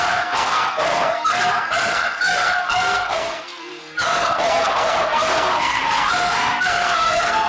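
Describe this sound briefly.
A chorus of kennel dogs barking and yelping.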